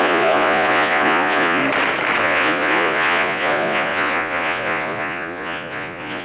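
Church congregation applauding. A few sharp separate claps stand out at first, then the clapping dies away gradually to near silence.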